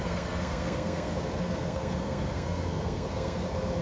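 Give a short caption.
Kubota 105 combine harvester's diesel engine and threshing machinery running steadily while cutting rice. It grows louder as the machine draws near.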